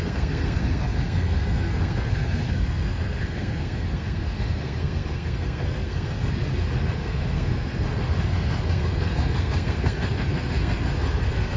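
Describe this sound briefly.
Long freight train of coal cars rolling past on the rails: a steady, loud, deep rumble with no distinct clicks or horn.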